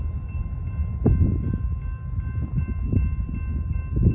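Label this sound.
freight train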